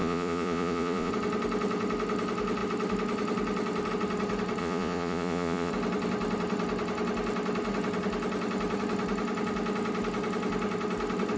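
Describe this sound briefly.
Ricoma double-head embroidery machine stitching a design at speed, a steady fast mechanical chatter with a constant hum.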